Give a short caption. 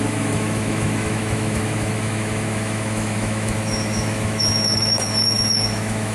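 Steady mechanical hum of bakery machinery, with a constant low tone.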